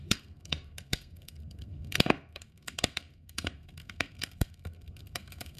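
Wood fire in a fireplace crackling, with irregular sharp pops from the burning logs; the loudest pop comes about two seconds in.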